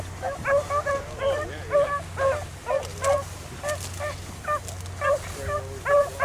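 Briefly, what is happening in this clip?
Beagles baying on a rabbit's track.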